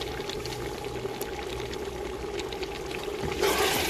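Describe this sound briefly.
A wooden spatula stirs turnip chunks into hot spinach masala in a clay handi, with scraping, sizzling food and sharp knocks of the spatula against the clay pot.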